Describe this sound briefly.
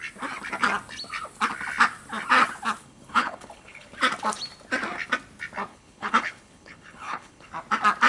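Domestic ducks quacking over and over while feeding from metal bowls, mixed with many short sharp clicks from their bills.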